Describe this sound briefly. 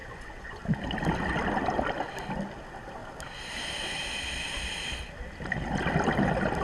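Scuba diver breathing through a regulator underwater: a short hissing inhale alternating with a longer, louder rush of exhaled bubbles, about five breaths.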